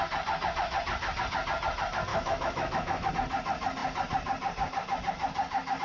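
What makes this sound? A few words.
diesel engine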